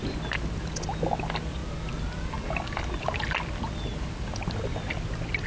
Asker, Norway, on a shore pebbles